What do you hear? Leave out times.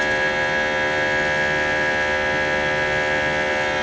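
Airbus A319 jet engine heard from inside the cabin on the climb-out: a steady whine of many tones over a rushing drone.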